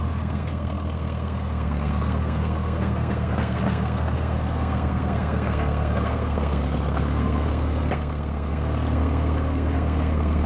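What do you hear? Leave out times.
International Harvester TD-9 crawler dozer's diesel engine running steadily as the machine travels.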